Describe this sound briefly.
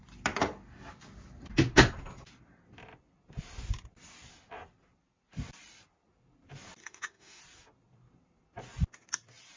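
Plastic toy flashlight projector being handled, with many separate sharp clicks and knocks as its parts are fiddled with and its projector disc is turned.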